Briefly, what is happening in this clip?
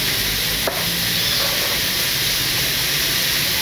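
Chicken pieces sizzling in a very hot frying pan, a steady even hiss, searing at high heat to a crisp crust.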